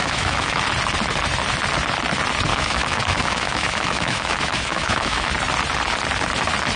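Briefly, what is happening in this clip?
Steady rain falling: an even hiss of many small drops pattering, with no let-up.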